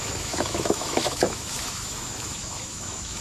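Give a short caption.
A hand sloshing and splashing in a shallow muddy pool and rustling through wet grass as it gropes about.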